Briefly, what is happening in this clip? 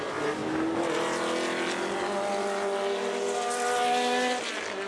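Historic race cars at speed, among them Porsche 906 Carrera 6s with their 2-litre flat-six engines, revving hard as they pass one after another.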